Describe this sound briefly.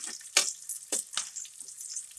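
Kitchen cooking sounds: a steady high hiss with many irregular sharp clicks and knocks, over a low steady hum.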